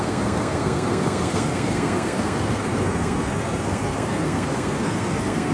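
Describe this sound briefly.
Steady rushing of water pouring over a stepped cascade and churning through rocky rapids below a waterfall.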